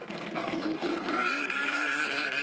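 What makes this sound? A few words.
jet ski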